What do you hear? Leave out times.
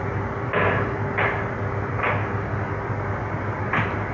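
Six sharp knocks at uneven intervals.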